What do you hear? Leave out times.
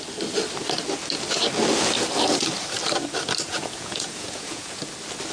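Hands working the plastic parts of a DVD player's disc tray and belt mechanism: irregular small clicks, taps and rubbing.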